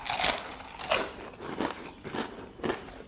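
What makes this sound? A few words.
chewing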